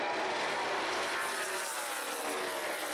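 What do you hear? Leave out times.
NASCAR Nationwide stock cars' V8 engines running past on the track.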